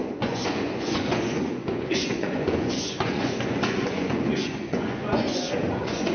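Karate kicks landing in quick succession on hand-held mitts and kick shields, a run of dull thuds, with voices and shouts from the class around them. Near the end a short cry rises and falls in pitch.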